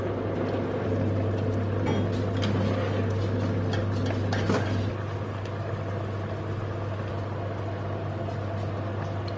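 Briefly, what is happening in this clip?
Mince and chopped vegetables cooking in a cast iron casserole pot and being stirred with a wooden spoon, over a steady low hum.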